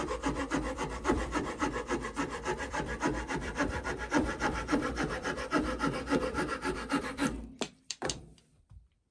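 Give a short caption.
Victorinox Swiss Army knife's folding wood saw cutting a wooden dowel held in a vise, with quick, steady back-and-forth strokes.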